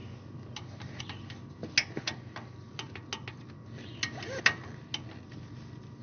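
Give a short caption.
Socket ratchet on a long extension clicking irregularly as bolts on the balancer shaft housing of a Toyota 2AZ-FE engine are run in and tightened, with a few sharper metal clinks.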